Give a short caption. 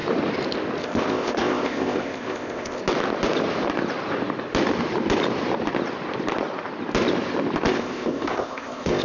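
Lesli 'Pamela' fireworks cake firing shot after shot in quick succession, with launch thuds and bursting stars over a continuous hiss of burning effects.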